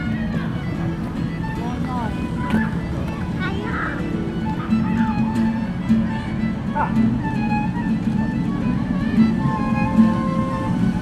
Montigny-lès-Metz, France - irish train in the park